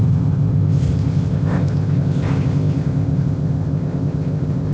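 A steady low hum of room background noise, unchanging throughout.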